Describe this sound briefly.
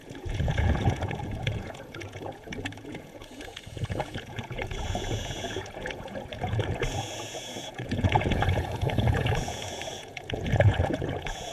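Scuba divers' regulator breathing heard underwater.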